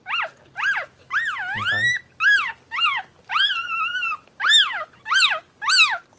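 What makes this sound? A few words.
puppy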